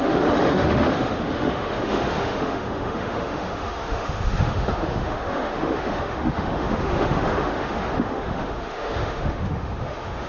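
Sea surf washing in, with wind rumbling on the microphone; the wash is loudest in the first second or so.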